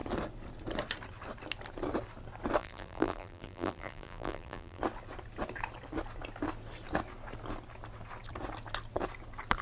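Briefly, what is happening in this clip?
Close-miked eating: a person biting and chewing mouthfuls of pasta, a dense run of wet chewing clicks with some crunchy bites.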